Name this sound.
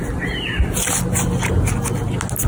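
slime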